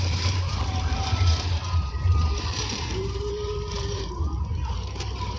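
1/10-scale RC crawler driving over loose gravel: its electric motor and gears whine, the pitch rising and falling once near the middle, over a steady low rumble.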